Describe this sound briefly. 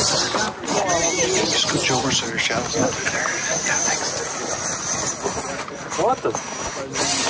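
Indistinct voices of nearby people, heard on and off, over a steady high hiss.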